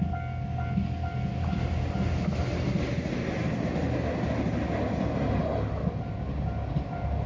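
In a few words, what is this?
crossing bell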